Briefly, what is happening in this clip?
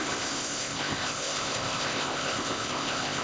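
Drill press spinning a 120-grit sanding mop while the edge of a wooden coaster is held against it: a steady motor hum under a loud abrasive sanding hiss that swells and eases in regular pulses.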